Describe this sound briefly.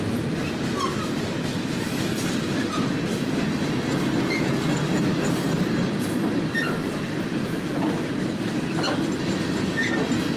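Freight train cars rolling past at speed: a steady rumble of steel wheels on rail with continual clicking over the rail joints.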